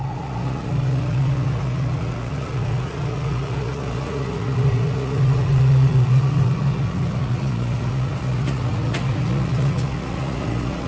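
Automatic motor scooter's engine running steadily as it rides through a concrete tunnel, swelling a little about halfway through.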